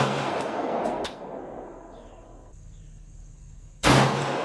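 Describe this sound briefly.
AR-15 rifle firing .223 rounds in slow aimed single shots.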